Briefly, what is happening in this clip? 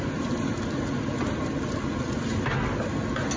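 Rice noodles and vegetables sizzling in a wok while a wooden spatula stirs and tosses them.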